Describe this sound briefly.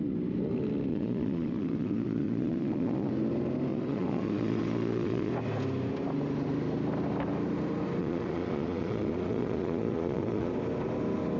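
Honda VT1100 Shadow Ace V-twin motorcycle engine running under way.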